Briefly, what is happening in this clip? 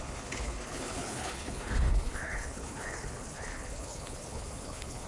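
Hot oil in a deep-frying kadai sizzling steadily as fried paniyaram are lifted out on a perforated steel slotted spoon to drain.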